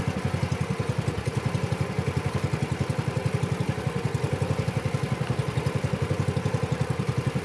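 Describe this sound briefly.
Engine of a small motorised outrigger fishing boat running steadily with a fast, even chug while the boat is under way.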